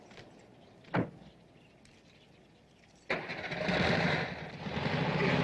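A car door shuts with a single thump about a second in. About three seconds in, the car's engine starts suddenly and keeps running.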